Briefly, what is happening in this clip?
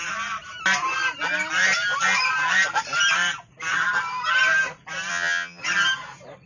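A flock of white domestic geese honking, many short calls following one another in quick succession and often overlapping.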